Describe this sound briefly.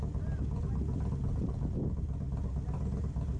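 A steady low rumble, with faint talking voices now and then.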